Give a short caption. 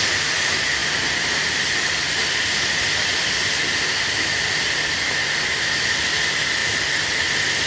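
Steady hiss of steam escaping from a Saxon IV K narrow-gauge steam locomotive, venting through its open cylinder drain cocks. No exhaust beats can be heard.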